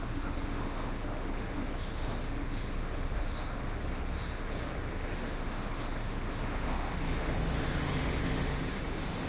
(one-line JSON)
{"title": "Binhai 1st Rd., Gushan Dist. - At the intersection", "date": "2014-05-14 13:59:00", "description": "At the intersection, Very hot weather, Traffic Sound", "latitude": "22.62", "longitude": "120.27", "altitude": "8", "timezone": "Asia/Taipei"}